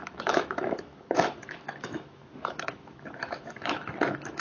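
Plastic snack bag being torn open and handled, giving irregular crinkling and crackling.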